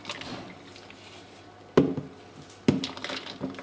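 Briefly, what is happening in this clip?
Plastic kitchenware knocking in a stainless steel sink as soaked beans, lentils and barley are tipped from a plastic colander into a plastic microwave steamer.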